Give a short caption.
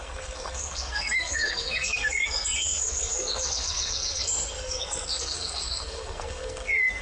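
Birds singing outdoors in phrases of rapid, varied chirps.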